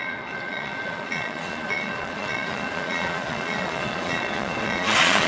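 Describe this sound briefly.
Level-crossing warning bells ringing in a fast steady rhythm as a freight train approaches.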